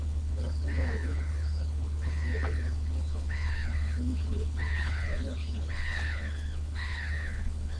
Kemsky District, Republic of Karelia, Russia - Inside and outside the abandoned wood church in Kem
Binaural recordings. I suggest to listen with headphones and to turn up the volume
There's an abandoned church in Kem, Russia, in front of the White Sea, where the movie Ostrov/Island was filmed.
Recordings made with a Tascam DR-05 / from Lorenzo Minneci